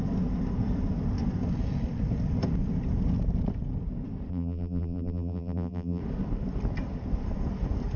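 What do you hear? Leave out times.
Wind buffeting the microphone of a bike-mounted action camera, a steady, bass-heavy rumble mixed with road noise from a road bike riding at speed.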